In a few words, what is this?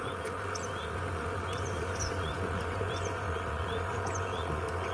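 frog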